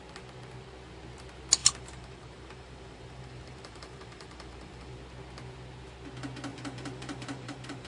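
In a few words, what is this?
cat lapping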